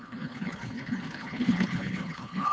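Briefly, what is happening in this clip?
Motorized LEGO trains running on plastic track.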